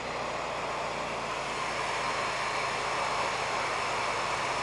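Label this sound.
table saw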